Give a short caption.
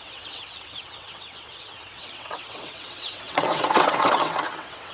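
A flock of day-old chicks peeping continuously, many short high calls overlapping.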